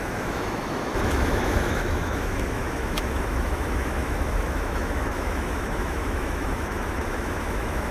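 Steady rush of water pouring from a culvert outfall into the river, with wind buffeting the microphone as a low rumble from about half a second in. A faint single click about two and a half seconds in.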